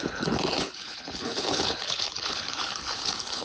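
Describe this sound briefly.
Wrapping being torn and crumpled off a toy box.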